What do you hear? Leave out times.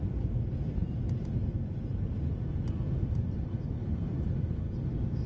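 Airbus A310 cabin noise as the airliner rolls along the runway: a steady low rumble of jet engines and wheels, with a faint steady hum above it.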